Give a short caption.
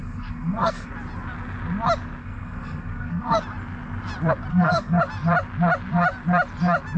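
Canada geese honking: many short honks and clucks.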